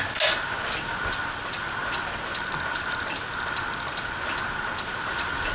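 Pull-chain light switch on a ceiling fan's light kit clicking twice in quick succession, then again near the end as the lights come on. A faint steady high hum and a few light ticks sound in between.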